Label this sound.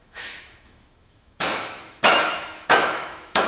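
rubber mallet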